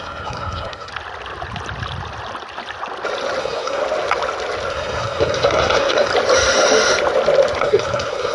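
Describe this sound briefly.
Underwater reef ambience.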